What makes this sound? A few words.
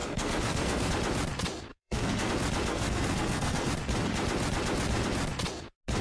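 gunfire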